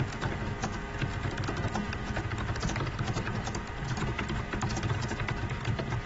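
Typing on a computer keyboard: a fast, irregular run of key clicks that stops shortly before the end, over a faint steady hum.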